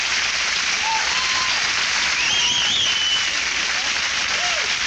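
Studio audience applauding, with a high wavering whistle about two and a half seconds in.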